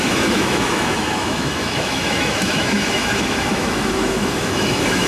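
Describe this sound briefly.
Frecciargento high-speed electric train rolling past and away along a curve, its wheels squealing in several steady high tones over the running noise.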